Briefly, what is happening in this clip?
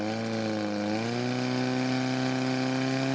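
Portable fire-fighting pump's engine running at high revs while it drives water out through the hoses.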